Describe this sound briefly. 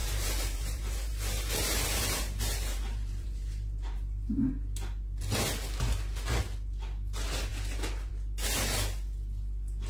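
Plastic bag rustling and crinkling in irregular bursts as bunches of chili-pepper leaves are lifted and sorted by hand.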